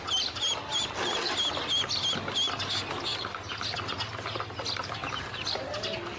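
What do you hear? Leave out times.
Ducklings peeping.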